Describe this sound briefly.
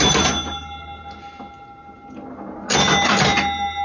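1962 Gottlieb Flipper Clown electromechanical pinball machine in play: flurries of relay and score-reel clatter with chime bells ringing.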